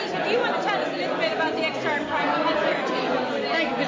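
Many voices talking over one another in a large room: crowd chatter.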